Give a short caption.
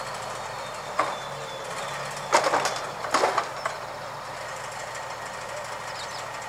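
Amkodor 2661-01 forwarder's diesel engine running steadily.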